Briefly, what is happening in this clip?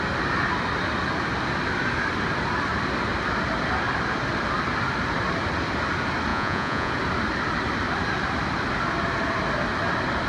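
Echoing din of an indoor water park.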